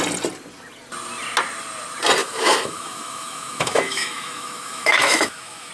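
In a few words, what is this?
saucepan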